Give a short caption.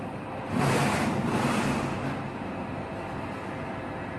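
A pizza cone making machine running with a steady mechanical drone.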